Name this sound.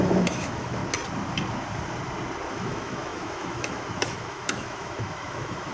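dishes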